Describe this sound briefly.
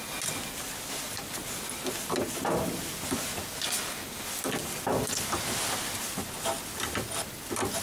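Irregular light metallic clicks and knocks from hand-tapping a 6mm thread on a lathe, as the chuck, tap wrench and tailstock are turned and handled by hand with the motor off.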